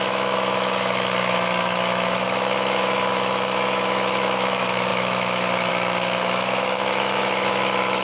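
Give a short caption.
Engine of heavy pipeline construction machinery running steadily at constant speed.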